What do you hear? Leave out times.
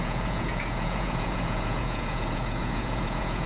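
Crane truck's engine running steadily at constant speed while the crane works a load.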